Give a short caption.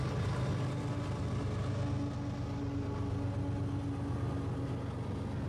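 Freight train passing close by.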